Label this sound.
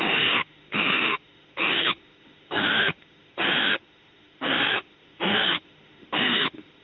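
barn owl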